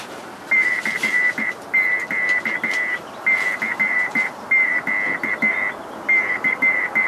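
Hand-sent Morse code (CW) from a telegraph key: a high steady beep switched on and off in dots and dashes, in runs of characters with short gaps, starting about half a second in.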